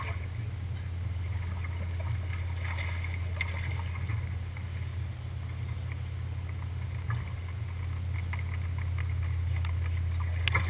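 Steady low hum from a bass boat, with a few faint ticks late on, a sharp click and then a short low knock near the end.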